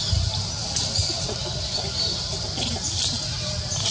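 Outdoor ambience: a steady high-pitched hum with a low rumble underneath, and a few brief sharp high sounds, the loudest near the end.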